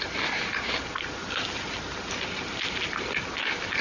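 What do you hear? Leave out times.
Crunchy Korean fried chicken being bitten and chewed.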